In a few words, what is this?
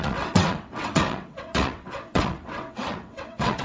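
cat flap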